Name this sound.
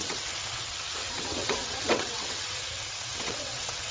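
frying food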